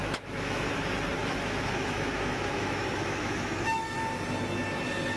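Circular-saw sawmill line machinery running with a loud, steady mechanical noise. About three and a half seconds in, a high whine with several tones joins it.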